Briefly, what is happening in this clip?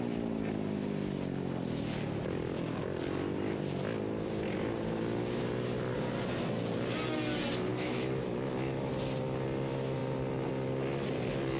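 Sport quad's engine from the rider's seat, running at road speed.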